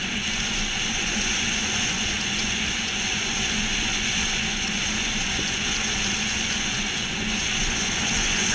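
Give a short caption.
Monotype XV ice yacht under way at speed.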